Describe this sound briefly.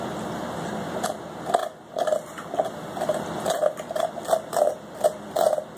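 Rhodesian Ridgeback gnawing a large knuckle bone.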